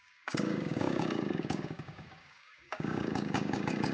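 Two-stroke engine of a new Stihl 070 chainsaw firing on a pull-start and running for about two seconds before dying away, then firing and running again about three seconds in.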